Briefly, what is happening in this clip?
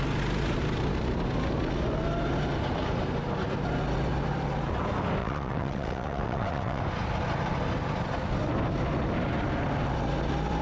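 Small go-kart engine running at speed, its pitch rising and falling as the kart accelerates and eases off, over a steady low rumble.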